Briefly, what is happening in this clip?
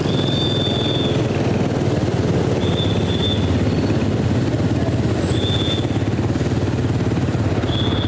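Motorcycle riding through city traffic: a steady, loud low rumble of engine and road noise.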